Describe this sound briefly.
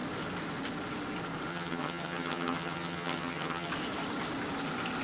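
Battered pieces deep-frying in a wok of hot oil, sizzling with frequent small crackles, over the steady loud roar of a commercial gas wok range.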